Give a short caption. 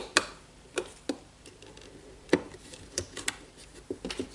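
Plastic parts of a disassembled DeWalt cordless drill being handled: scattered clicks, taps and rubbing as the trigger switch and its wires are fitted into the housing half.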